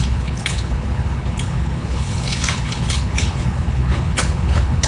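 Close-up chewing and biting into a burger wrapped in iceberg lettuce: irregular crisp crunches of the lettuce over a low steady hum.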